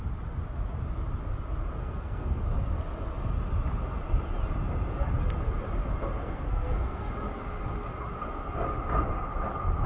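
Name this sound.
traffic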